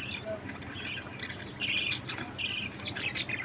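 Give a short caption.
Budgerigars chirping.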